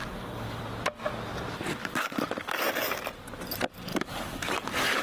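Small metal screws clicking and rattling as they are picked out of a plastic tub, among scattered knocks and crunches of handling.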